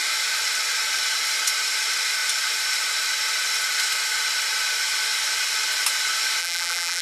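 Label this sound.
steamer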